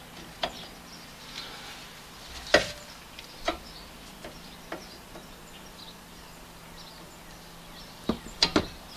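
Long-handled socket wrench on the front brake caliper bolts: scattered light metallic clicks and knocks as the socket is fitted and the bolt is worked loose, with several close together near the end.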